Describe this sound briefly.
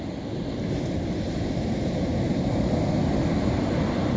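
Surf breaking and washing up a sandy beach, a steady wash that swells and eases as the waves come in, with wind rumbling on the microphone.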